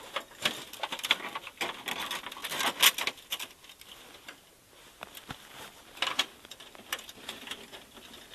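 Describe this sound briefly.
A thin sheet-metal wood-stove pipe being handled.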